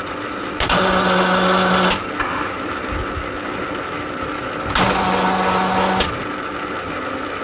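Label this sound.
lathe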